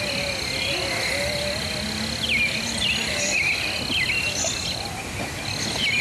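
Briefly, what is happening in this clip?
Outdoor birdsong: many short, quick chirps scattered throughout over a thin, steady high whine.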